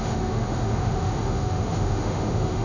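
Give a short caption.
Steady low rumble of a Kia Seltos's road and engine noise heard from inside the moving car.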